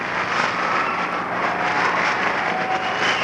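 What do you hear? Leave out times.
Audience applauding and cheering: a dense, steady crackle of clapping with a few faint voices calling out.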